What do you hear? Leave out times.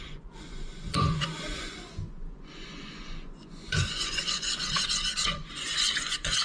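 Metal spoon stirring and scraping around the inside walls of a stainless steel pot of warm gelatine syrup, working the gelatine off the sides.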